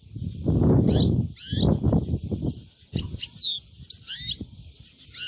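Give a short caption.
Caged European goldfinch calling: short, sharp twittering chirps in quick clusters over a steady high hiss. Louder low rustles and thumps break in several times.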